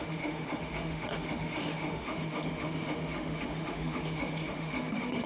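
Eating sounds from a person eating rice and curry by hand: chewing and fingers working the food, with a click about a second in and a short, louder cluster of clicks and knocks near the end. A steady mechanical hum runs underneath.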